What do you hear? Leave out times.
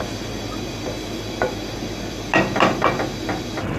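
Mutton curry simmering in a large aluminium pot.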